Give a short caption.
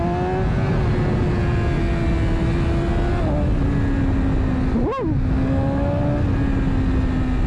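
2023 BMW S1000RR's inline-four engine running at highway speed under heavy wind rush, its pitch sagging slightly as the bike slows.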